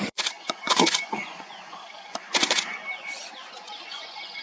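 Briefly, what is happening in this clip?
Camera shutters firing in quick bursts of several clicks each, about five bursts, against quiet bush ambience with a faint, high, pulsing tone.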